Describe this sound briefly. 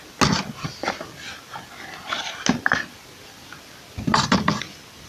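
A small black cardboard box being handled and opened: a few sharp knocks and scrapes as the lid comes off and is put down.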